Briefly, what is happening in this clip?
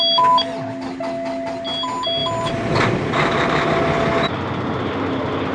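Peterbilt semi truck cab: a dashboard warning buzzer sounds on key-on, joined by two pairs of higher chimes.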